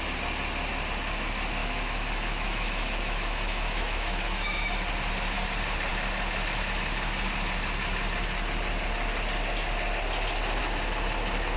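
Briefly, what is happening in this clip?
Bus diesel engine idling steadily with a constant deep hum.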